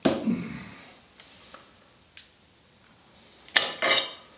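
A metal tool knocking and clinking against the forge press's steel plate: one sharp knock at the start, a few faint ticks, then two bright, ringing clinks near the end.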